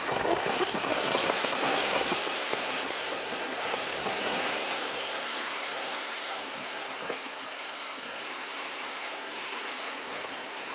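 Sea surf washing and breaking over the boulders at the foot of a seawall, with wind on the microphone; the wash swells loudest about one to two seconds in, then carries on more evenly.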